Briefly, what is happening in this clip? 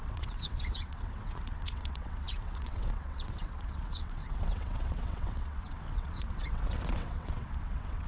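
A flock of house sparrows chirping, with many quick short chirps throughout. Their beaks tap on the wooden bench as they peck rice, and there are brief bursts of wing flutter as birds fly on and off. A steady low rumble runs underneath.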